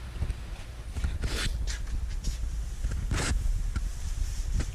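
A few short scrapes and rustles of handling close to the microphone, the loudest about three and a half seconds in, over a steady low rumble.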